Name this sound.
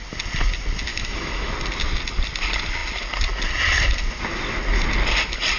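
skiing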